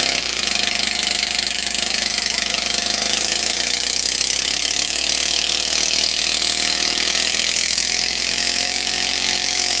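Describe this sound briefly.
Engine of a modified garden pulling tractor running loudly and steadily.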